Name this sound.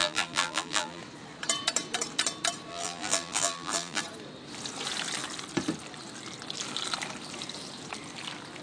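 egg beating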